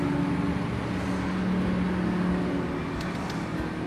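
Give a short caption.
Steady road traffic noise.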